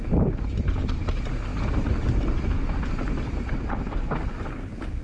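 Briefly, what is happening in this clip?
Devinci Troy mountain bike ridden fast down a rough downhill trail: a continuous clattering rattle over the rough ground.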